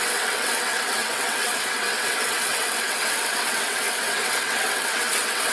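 Steady mechanical running noise of workshop machinery, with one short sharp click near the end.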